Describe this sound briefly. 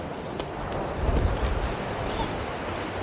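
Wind buffeting the camera's microphone in uneven low gusts, over a fainter steady outdoor hiss.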